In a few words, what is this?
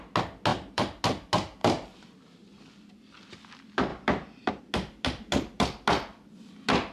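hammer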